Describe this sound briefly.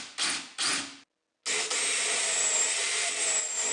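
Three short bursts of noise.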